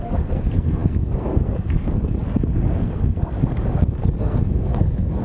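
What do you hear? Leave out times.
Wildwater racing kayak running fast river water: rushing water and repeated paddle-stroke splashes, under heavy wind buffeting on the boat-mounted camera's microphone.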